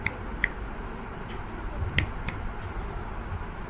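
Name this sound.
computer mouse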